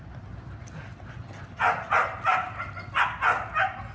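A dog barking, a quick run of about six barks starting about one and a half seconds in.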